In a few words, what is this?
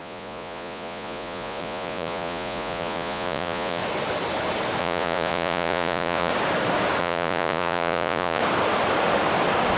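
river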